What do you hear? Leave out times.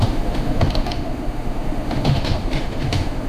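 Computer keyboard typing: keys struck in quick irregular runs with short pauses, over a steady low hum.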